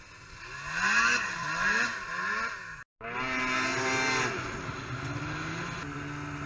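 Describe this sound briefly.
Snowmobile engine running on board as the sled rides through snow, revving up and down with the throttle.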